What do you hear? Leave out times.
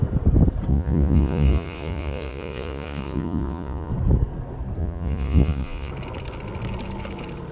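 Wind buffeting the microphone on a fishing boat, over a faint steady hum from the boat's engine.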